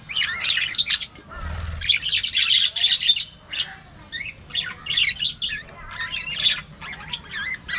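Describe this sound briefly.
A flock of budgerigars chattering and warbling.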